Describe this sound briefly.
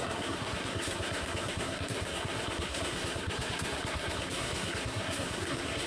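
Motorcycle engine idling with a steady, rapid low putter.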